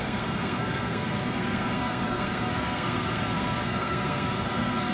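Diesel pump nozzle filling a lorry's fuel tank: a steady rush of fuel flowing, with a faint steady whine from the pump.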